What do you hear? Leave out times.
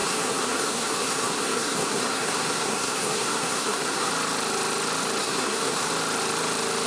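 Lawn tractor engine running steadily with the choke off, just started after sitting unused for a year.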